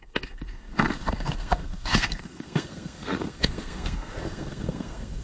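Irregular crunching and knocking on packed snow, like footsteps and handling, over a low rumble of wind on the microphone.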